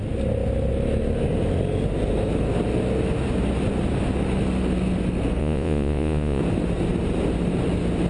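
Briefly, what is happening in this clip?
BMW F650GS motorcycle engine under way, heard from the bike itself with wind noise.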